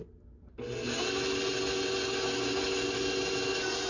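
A short knock, then about a second and a half in a stand mixer switches on and runs at a steady speed, its flat beater turning through flour and creamed butter and sugar in a metal bowl.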